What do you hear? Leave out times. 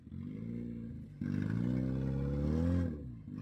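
Opel Frontera 4x4's engine revving up and down under load as it crosses a shallow stream and climbs out onto the bank.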